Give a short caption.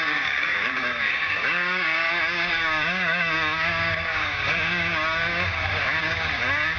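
Suzuki RM250 single-cylinder two-stroke motocross engine under race load, its pitch rising and falling again and again as the throttle is worked through corners and straights.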